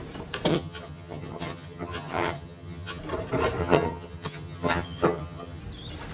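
Hand embroidery hook pricking and pulling thread through beaded cloth stretched taut on an embroidery frame: irregular light taps and scrapes, about two a second.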